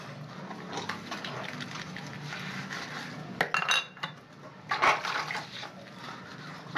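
Dishes being washed by hand: steel plates and utensils clinking and scraping as soapy cups and a glass jug are scrubbed and handled, with a few sharper clanks about four and five seconds in and again near the end. A steady low hum runs underneath.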